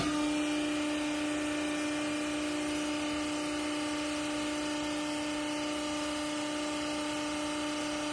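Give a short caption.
Vertical hydraulic clothes baler's electric motor and pump running with a steady hum.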